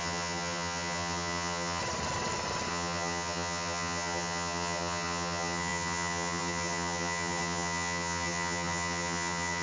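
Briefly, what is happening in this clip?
Steady helicopter engine and rotor noise heard from aboard the helicopter, with a constant high turbine whine over the rush.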